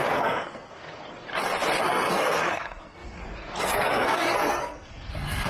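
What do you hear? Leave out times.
Skis scraping across packed snow on each turn.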